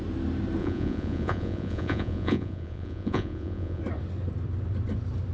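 An engine running steadily, with several sharp metallic clanks and knocks as a tight lever chain binder and its chain are worked loose from a flatbed load.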